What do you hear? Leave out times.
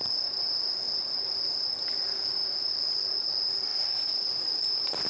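Crickets trilling in one steady, unbroken high-pitched drone.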